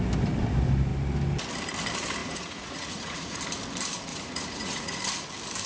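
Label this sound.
car interior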